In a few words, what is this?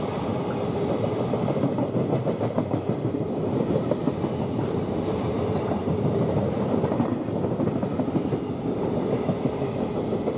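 freight train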